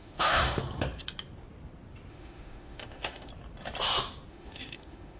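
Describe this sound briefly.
Rivet-dimpling tool pressing dimples into thin aluminium sheet.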